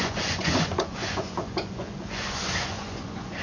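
Mini craft iron being pushed back and forth over small quilt patches on a padded pressing board: soft, faint rubbing strokes, several a second at first and then fainter, with a light bump near the end.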